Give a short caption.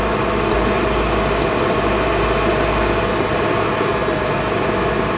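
Cat D6K crawler dozer's six-cylinder diesel engine running steadily under load as the blade pushes dirt and rock, with a steady whine and the clatter of the moving tracks.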